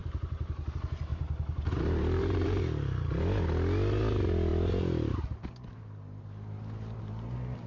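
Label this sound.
dirt bike engine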